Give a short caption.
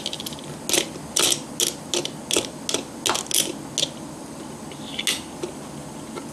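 Small plastic toy pieces clicking and tapping against a plastic cutting board and pot as they are picked up and dropped in, one sharp click at a time.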